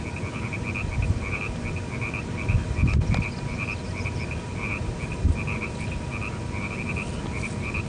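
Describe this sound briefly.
A chorus of frogs calling.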